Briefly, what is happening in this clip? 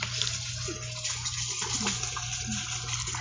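Water pouring steadily from a hose into a large plastic tank, splashing onto the water surface, with a low steady hum underneath.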